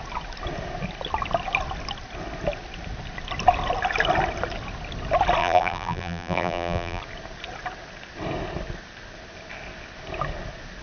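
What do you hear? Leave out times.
Muffled sound of water heard by a camera underwater: irregular sloshing and bubbling near the surface, with a few sharp clicks and a steady hum beneath.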